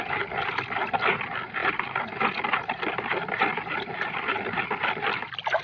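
Water sloshing and swishing in a plastic basin as a hand stirs fertilizer into it to dissolve it, with steady splashing that eases off near the end.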